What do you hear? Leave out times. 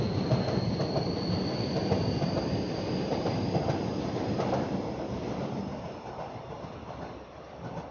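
Kobe Municipal Subway train accelerating away, wheels rumbling and clattering on the rails.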